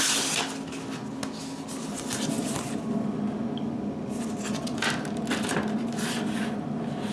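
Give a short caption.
Hands handling a cardboard mini-LP replica CD sleeve: card sliding and rustling.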